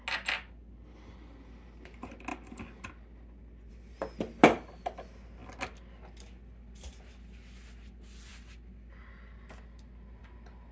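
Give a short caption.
Metal clinks and knocks from handling a steel padlock, its vise and lock picks: a scatter of sharp clicks.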